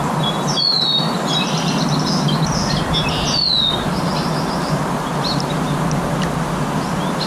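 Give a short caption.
Wild birds calling over a steady outdoor background hiss.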